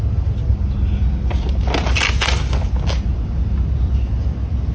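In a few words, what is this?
soil handling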